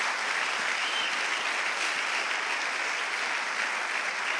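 Audience applauding, steady and even.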